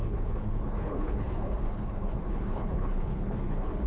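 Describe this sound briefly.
Porsche 991 GT3 RS's 4.0-litre flat-six heard from inside the cabin while driving, its note rising and falling with the throttle over steady road and tyre rumble.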